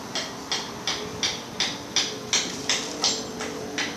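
A steady series of short, sharp clicks or taps, evenly spaced at about three a second.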